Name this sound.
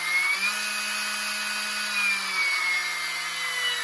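milling machine motor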